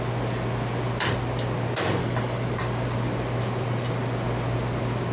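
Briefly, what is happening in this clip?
AR-15 handguards being refitted onto the rifle: a few scattered light clicks of plastic and metal.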